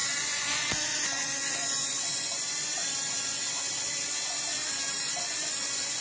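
Steady electrical buzz and hiss of a high-voltage spark gap firing continuously in a home-built Don Smith-style generator running at about 8,000 volts. A single sharp click comes about half a second in.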